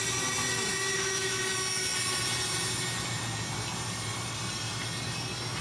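Estes 747 remote-controlled model airliner flying overhead, its brushed electric motors giving a steady high-pitched whine over a constant low rumble.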